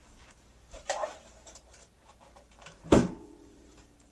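The Cinch book-binding machine being moved off the work table: a short scrape about a second in, then a loud clunk about three seconds in as it is set down, with a brief low ring after it.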